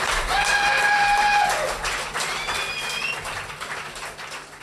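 Concert audience clapping and whistling, with a few held whistles or shouts near the start. It fades out steadily over the last few seconds.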